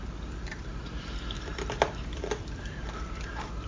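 A young girl quietly chewing a Flamin' Hot Cheeto topped with Cool Whip, with a few faint mouth clicks and crunches; one sharper click about two seconds in.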